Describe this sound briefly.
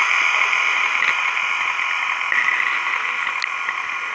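Sounds picked up by a camera submerged in a flooded gravel pit.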